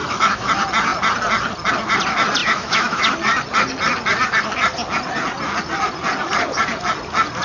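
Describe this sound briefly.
A large flock of white laying ducks quacking, many calls overlapping without a break.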